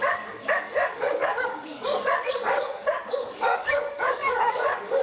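Dogs barking in quick succession, about three short calls a second, during a dog attack: a Rottweiler and a Doberman mauling another dog.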